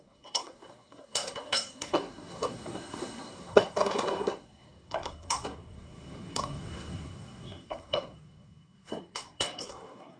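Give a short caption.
Metal clinks, knocks and clattering as a new abrasive cutting wheel is handled and fitted onto the spindle of a cut-off saw.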